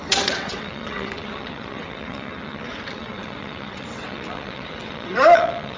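Outdoor background noise with a sharp knock just after the start. Near the end comes a loud shout that rises in pitch.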